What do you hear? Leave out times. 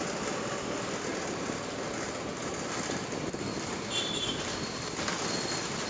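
Ride noise inside a moving city bus: steady engine and road noise with rattling.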